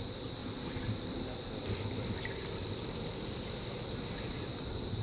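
Insects chirring in one steady, high-pitched drone, over low outdoor background noise.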